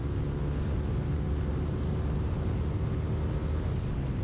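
Yamaha R15S motorcycle's single-cylinder engine running steadily on the move through a loud aftermarket exhaust, heard under heavy wind rush on the microphone.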